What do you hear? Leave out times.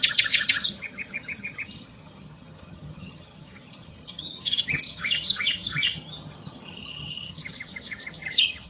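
Common nightingale singing: about four separate phrases of rapid repeated whistled notes and trills.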